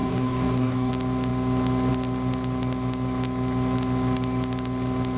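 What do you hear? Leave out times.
Cessna 152's four-cylinder Lycoming piston engine and propeller droning steadily at climb power, heard from inside the cockpit.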